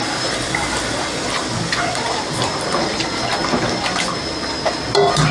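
Pearl millet (kambu) slurry being poured into boiling water in a clay pot and stirred with a plastic spoon: a steady pouring and swishing of liquid. A few sharp knocks near the end.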